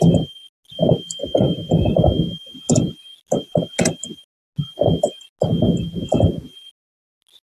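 Computer keyboard being typed on in several quick runs of light keystrokes, stopping about six and a half seconds in.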